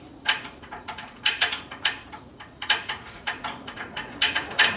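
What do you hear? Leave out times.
Socket ratchet on a long extension with a 21 mm socket, clicking in short runs of rapid ticks with brief pauses between, as it is swung back and forth on a lower control arm bolt.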